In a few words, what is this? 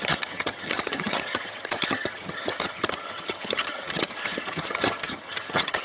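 camera handling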